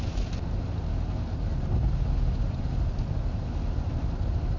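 Steady low rumble of a car driving, heard from inside the cabin, with a slightly louder bump about one and a half seconds in.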